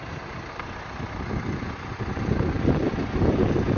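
Hyundai Santa Fe CM idling, a low steady rumble, with uneven low noise that grows louder in the second half.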